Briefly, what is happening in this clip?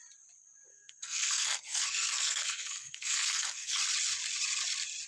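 Toy RC off-road car driven in repeated short bursts of throttle, its motor and drivetrain running and its tyres scrabbling on loose dirt as it tries to climb a steep bank, with short pauses between bursts.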